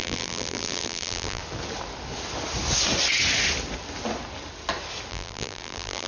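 Stiff woven obi fabric rustling as it is drawn out and handled, in soft swishes about half a second in and again, louder, from about two and a half to three and a half seconds in.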